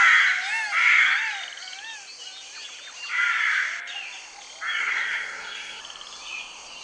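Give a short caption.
Crows cawing.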